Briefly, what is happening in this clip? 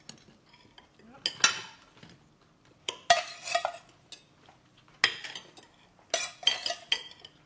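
Cutlery clinking and scraping against plates and bowls as people eat, in scattered sharp clinks.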